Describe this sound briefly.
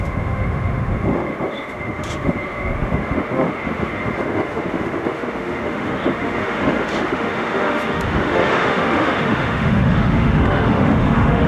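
FedEx Boeing 767-300F freighter on its takeoff roll, its twin General Electric CF6 turbofans at takeoff power.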